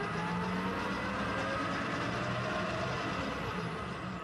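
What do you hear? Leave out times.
Metal lathe spindle running with a rising whine while a centre drill spots the face of an aluminium block.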